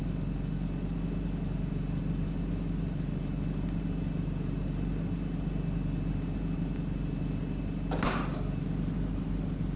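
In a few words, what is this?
laser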